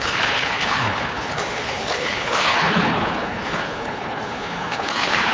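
Game noise in a large hall: scattered thuds and sharp knocks over a steady hiss, with faint distant voices.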